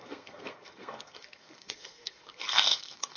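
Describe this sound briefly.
Crisp crunching of a puffed shrimp cracker being bitten and chewed: a run of sharp crackles.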